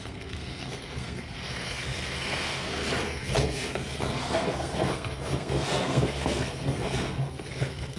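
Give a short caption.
Rubber-gloved hands squeezing and kneading a soapy sponge and thick lather: continuous wet squelching and crackling of foam, with a few sharper squishes.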